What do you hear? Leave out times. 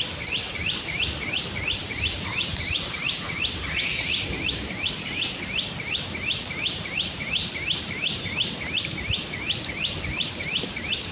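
Steady high-pitched drone of insects.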